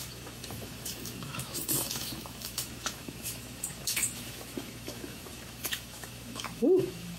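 Close-miked chewing of fast food (burger and chili fries): soft, scattered mouth clicks, smacks and small crunches, with a short voiced sound near the end.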